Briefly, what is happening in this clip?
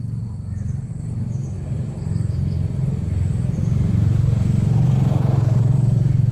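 A motor vehicle passing by.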